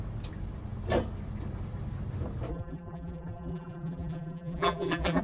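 Cookware handled at a stove: a single knock about half a second in, then a quick run of clicks and clinks near the end as a hand works at the pot. A steady low hum lies under it.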